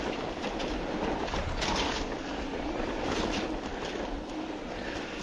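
Mountain bike riding over a wet gravel trail: tyres crunching and hissing on the wet stones, with the bike rattling over the bumps.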